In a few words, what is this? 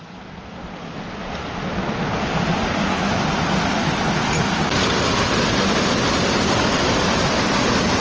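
river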